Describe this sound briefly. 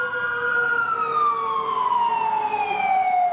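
Several fire-truck and emergency-vehicle sirens wailing at once, their pitches rising and falling out of step with one another.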